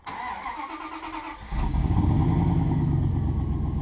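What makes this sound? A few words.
truck engine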